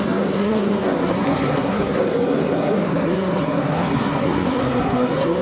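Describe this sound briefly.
BCS 740 two-wheel tractor's Honda GX390 single-cylinder four-stroke engine running steadily under load, driving a flail mower.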